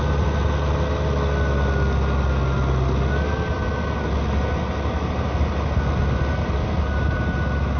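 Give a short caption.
Kubota tractor's diesel engine running steadily under load as it pulls a rotary tiller through wet paddy mud, with a wavering whine above the engine note.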